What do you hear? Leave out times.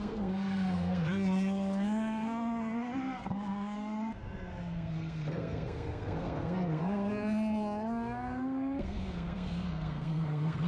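Rally car engines revving hard through the gears as the cars pass on a tarmac stage. The pitch climbs and drops with each gear change, with breaks between several cars in succession.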